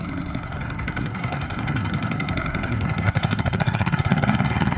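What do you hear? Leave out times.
Single-cylinder diesel engines of Kubota ZT155 two-wheel walking tractors running steadily under load, pulling loaded trailers through mud.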